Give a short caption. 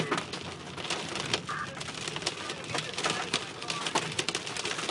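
Hailstones pelting a car's roof and windshield, heard from inside the cabin: a dense, continuous clatter of small sharp impacts with a steady rain hiss underneath.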